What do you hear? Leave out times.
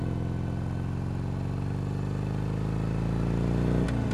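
Harley-Davidson Iron 883's air-cooled 883 cc V-twin engine under way.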